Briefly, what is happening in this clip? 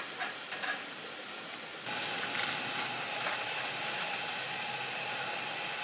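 Gas burner flame hissing steadily.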